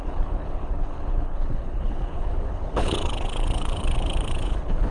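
A 2015 Honda PCX150 scooter under way, its single-cylinder engine running steadily under a heavy low rumble of wind and road noise. About two and a half seconds in, a harsh hiss comes in abruptly and cuts off again about two seconds later.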